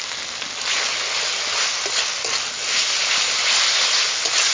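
Onion, ginger and garlic paste with spices sizzling in mustard oil in a metal kadai while a metal spatula stirs and scrapes it. The sizzle grows louder about a second in, with a few sharp clicks of the spatula against the pan.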